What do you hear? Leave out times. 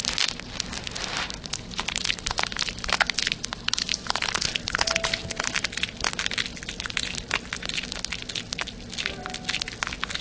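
Bubbly foam crackling and popping as lathered hands rub and squeeze it on the ears of a binaural microphone, close-miked.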